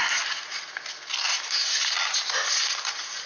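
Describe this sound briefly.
Paper and card pages of a handmade junk journal rustling and crinkling as they are handled and turned, in irregular swishes.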